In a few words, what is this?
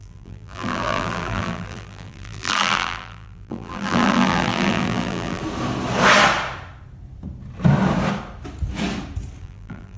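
taping knife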